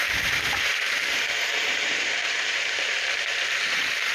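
Crushed ginger and garlic with cumin seeds sizzling in hot oil in a non-stick pan, stirred with a wooden spoon. The steady sizzle softens somewhat after the first second, with a few small pops.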